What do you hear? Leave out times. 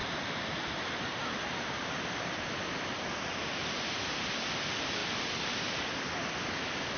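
Waterfall pouring onto rocks: a loud, steady rush of falling water and spray.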